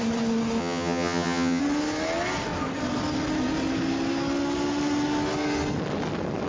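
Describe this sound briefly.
Onboard sound of a Suzuki GSR's inline-four engine under hard acceleration.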